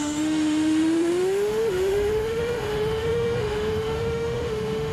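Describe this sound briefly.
A vehicle engine revving.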